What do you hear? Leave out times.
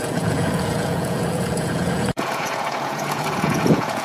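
A machine running steadily.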